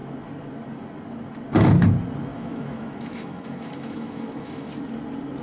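Plastic detergent drawer of an Indesit WISL103 washing machine pushed shut: a single clunk about one and a half seconds in, over a faint steady hum.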